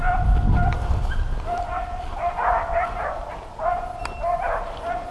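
Beagles baying while running a rabbit on scent: repeated drawn-out hound cries, several overlapping in the middle. A low rumble on the microphone about half a second in.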